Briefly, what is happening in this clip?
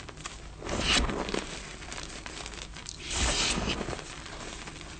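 Hands crushing and crumbling dyed gym chalk blocks, with irregular crunches and soft crumbling of powder.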